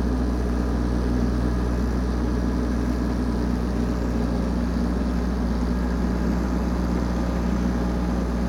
Sound effects > Vehicles
2025 06 28 Albi Pause guitare - Telescopic forklift carrying barriers - follow MKE600 vs NT5
Subject : Walking behind a telescopic fork life carrying barriers. Date YMD : 2025 June 28 Location : Albi Pratesgraussales 81000 Tarn Occitanie France. Hardware : Tascam FR-AV2 MKE600 on left channel, Rode NT5 on right channel. Weather : Sunny and very hot (38°c during the day) 40% humidity, little to no wind.
Outdoor, Tascam, France, june, forklift, motor, NT5, shotgun-mic, Occitanie, handler, barriers, 81000, Tarn, hypercadrioid, construction, MKE600, telescopic, FR-AV2, Rode, Sennheiser, pause-guitare, Albi, telescopic-handler, 2025